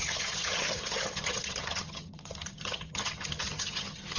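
Plastic cookie wrapper crinkling and crackling as hands work it open, busiest over the first two seconds and thinning after that.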